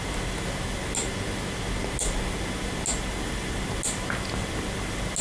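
Computer mouse clicking: four single clicks about a second apart, then a quick double click near the end, over faint hiss.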